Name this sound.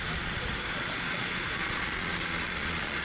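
jet engine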